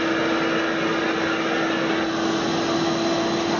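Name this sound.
carpet cleaner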